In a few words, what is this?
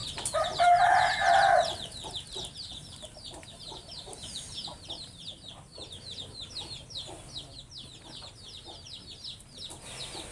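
rooster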